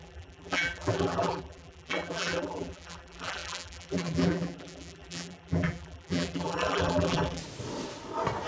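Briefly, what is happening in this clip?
Kitchen clatter.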